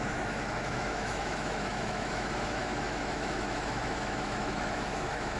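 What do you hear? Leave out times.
Steady hum of an MTR M-train's air-conditioning and ventilation while the train stands at a station platform, with the platform's background noise coming in through the open doors.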